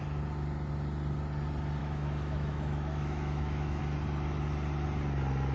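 Tractor diesel engine held at steady high revs while pulling against another tractor in a tug-of-war, growing slightly louder near the end.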